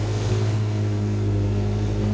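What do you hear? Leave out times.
Jet ski engine running at speed, with water rushing and wind noise.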